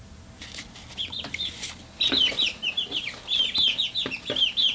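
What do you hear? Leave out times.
A brooder of young chicks peeping and chirping in quick strings of short, high calls. The calling comes in two spells with a quieter stretch between them, and a few sharp knocks stand out.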